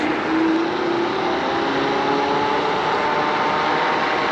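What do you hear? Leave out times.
Mukuta 9 Plus electric scooter accelerating in sport mode: a faint motor whine rising slowly in pitch over a steady rush of wind and road noise.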